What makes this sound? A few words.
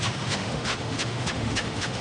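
cleaver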